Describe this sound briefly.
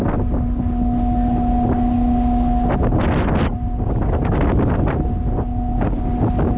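Strong wind buffeting the microphone.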